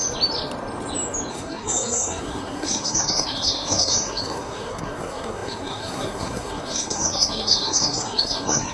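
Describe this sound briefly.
Small songbirds singing and chirping.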